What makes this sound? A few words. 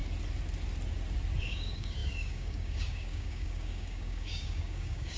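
bird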